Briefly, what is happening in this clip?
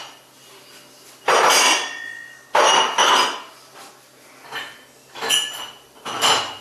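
Irregular clinking and clattering of hard objects, some knocks with a brief ringing tone.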